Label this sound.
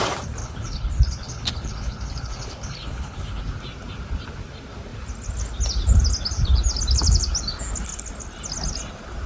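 creek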